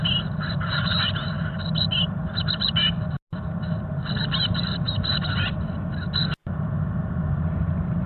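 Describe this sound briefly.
Chickadee nestlings begging: rapid, high, thin calls from several chicks over a low steady hum.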